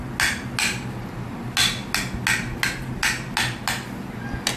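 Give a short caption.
A knife point jabbing into a raw king fish steak, clicking sharply against the ceramic plate beneath with each stab.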